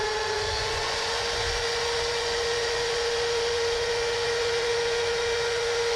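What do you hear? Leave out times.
Electric router motor running at high speed while its cutter slots a cast iron brake disc.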